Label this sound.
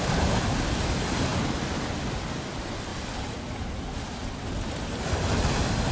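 ocean waves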